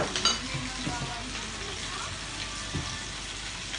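Food sizzling in a frying pan on a portable tabletop gas stove: a steady frying hiss, with a couple of sharp clicks in the first half second.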